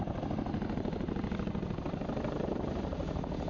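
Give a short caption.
Boeing CH-47 Chinook tandem-rotor helicopter flying past, its rotor blades beating rapidly and steadily.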